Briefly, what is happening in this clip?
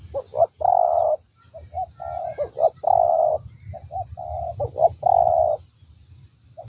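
Spotted dove cooing.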